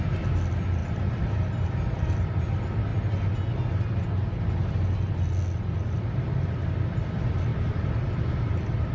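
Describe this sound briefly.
Steady low rumble of tyre and engine noise inside a car's cabin while driving at highway speed.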